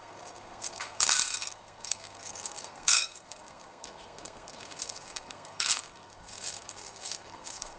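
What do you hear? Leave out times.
Loose metal coins clinking irregularly against one another as they are picked up off a table and gathered together.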